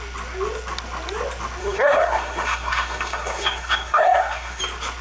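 A dog whining in a series of short rising whimpers, with two louder, sudden barks about two seconds apart.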